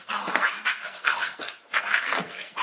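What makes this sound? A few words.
puppy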